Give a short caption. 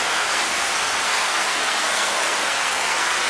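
A steady, even hiss that holds unchanged throughout, with a faint low hum underneath.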